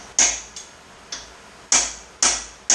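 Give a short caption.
Hammer striking a chisel against a seized bolt on a Mazda Miata engine, sharp metal-on-metal blows with a short ring.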